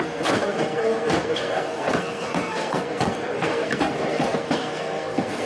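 Car assembly line: an irregular run of sharp clicks and knocks, about three a second, as a plastic bumper panel is pushed and clipped onto the body, over a steady machine hum.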